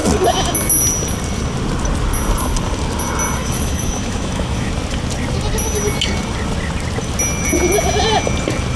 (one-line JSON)
{"title": "Pocinho, praia fluvial, Portugal - Pastor de cabras, Pocinho", "date": "2010-07-12 18:00:00", "description": "Pastor e suas cabras ao longo do Douro. Pocinho Mapa Sonoro do Rio Douro. Sheppard and his goats along the Douro. Pocinho, Portugal. Douro River Sound Map", "latitude": "41.13", "longitude": "-7.12", "altitude": "114", "timezone": "Europe/Lisbon"}